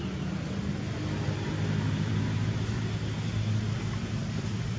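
A steady low motor hum over a constant wash of outdoor noise, with one short high falling chirp right at the start.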